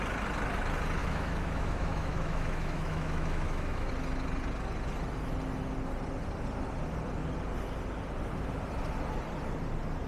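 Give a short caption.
Street traffic with a heavy vehicle's engine running steadily.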